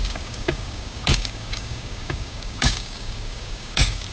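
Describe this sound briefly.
Tramontina machete chopping into a branch of very hard wood.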